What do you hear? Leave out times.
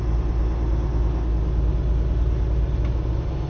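Engine and road noise of a Kenworth T680 semi-truck heard inside its cab while driving slowly in traffic: a steady low rumble.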